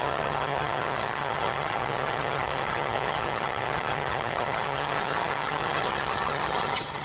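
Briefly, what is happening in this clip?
Heavy diesel truck engine running steadily with a low rumble. The sound shifts abruptly several times.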